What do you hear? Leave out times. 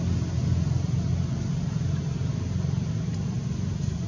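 Steady low rumble of an engine running, with a thin constant high-pitched tone above it.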